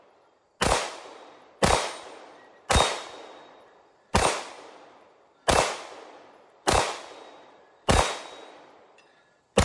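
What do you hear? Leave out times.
Walther PPQ 9mm pistol fired through a T&J Tactical 9mm suppressor.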